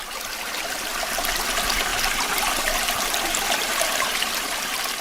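Running water: a steady rushing and trickling, fading in at the start.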